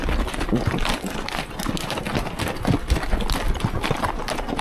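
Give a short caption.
Horse hooves clip-clopping, a run of uneven sharp knocks, with a steady low rumble underneath.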